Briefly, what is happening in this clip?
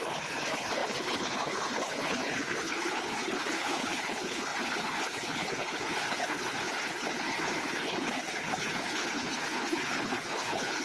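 Shallow stream water rushing steadily over rocks in a small cascade.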